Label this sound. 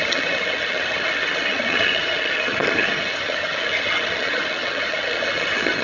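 room tone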